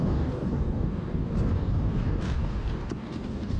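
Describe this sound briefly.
Wind buffeting the microphone in a steady low rumble, with scattered light clicks and rustles from close handling.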